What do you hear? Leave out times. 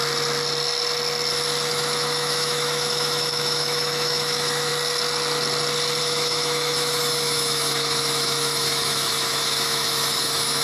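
Small high-speed rotary tool running steadily with a constant whine, grinding down the tips of screws that poke through wooden window trim.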